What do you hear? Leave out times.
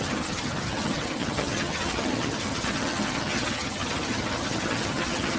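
Hail mixed with rain hitting hard ground: a dense, steady patter of many small impacts.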